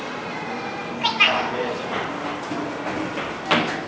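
Children's voices in a classroom: indistinct chatter with a couple of short high-pitched exclamations, one about a second in and one near the end.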